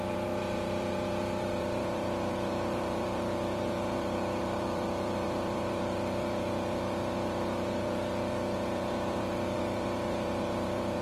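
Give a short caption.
Haas VF2 CNC vertical mill cutting metal under flood coolant: a steady machining whine of several held tones over the hiss of the coolant spray.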